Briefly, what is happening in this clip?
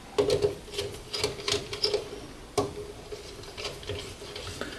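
Hands feeding a new wire into an electrical control enclosure and fitting it to a DIN-rail circuit breaker.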